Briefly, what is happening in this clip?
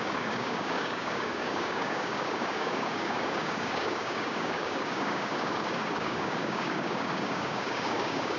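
Steady rushing and splashing of water along the hull of a sailboat under way.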